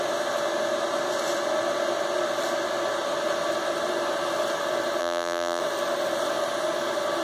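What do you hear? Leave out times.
Electric arc welding on the metal tubing of a swingarm.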